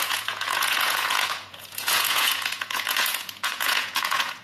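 Dried jaggery-coated makhana (fox nuts) clattering on a steel plate as hands stir and toss them, in several spells of quick, dense clicking. The hard, crisp rattle is the sign that the jaggery coating has set and the pieces no longer stick together.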